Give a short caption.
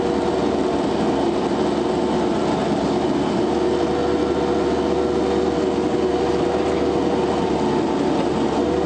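Engine of an SCL 1000 compact loader running steadily while the machine drives, an even drone with a constant whine.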